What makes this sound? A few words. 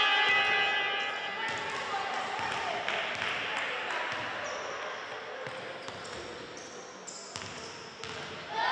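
scoreboard horn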